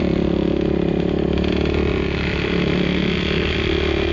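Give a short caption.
Enduro motorcycle engine running while riding a dirt forest trail. The note rises and falls with the throttle.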